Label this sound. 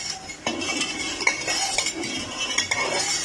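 skimmer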